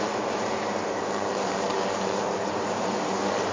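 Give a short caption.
A pack of Rotax Micro Max 125 cc two-stroke kart engines racing past at full throttle, many engines droning at once at slightly different pitches.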